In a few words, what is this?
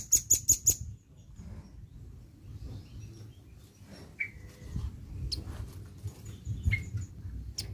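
nuthatch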